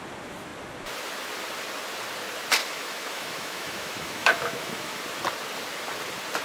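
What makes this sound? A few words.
stream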